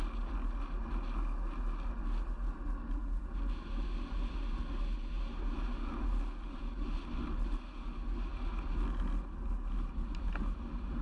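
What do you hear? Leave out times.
Wind buffeting the microphone of a handlebar-mounted camera on a moving road bike: a steady, loud low rumble with a rushing noise of riding over it.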